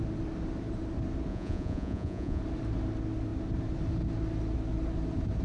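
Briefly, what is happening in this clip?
Canal boat's engine running steadily.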